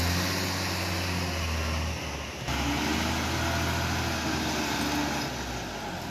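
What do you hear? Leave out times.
Diesel engine of a wheel loader running and revving up and down as it works.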